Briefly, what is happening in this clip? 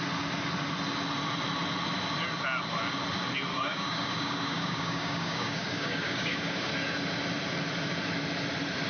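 Steady machinery drone from a VFD-driven booster pump system that is running, with low hum tones and a thin, steady high whine over it.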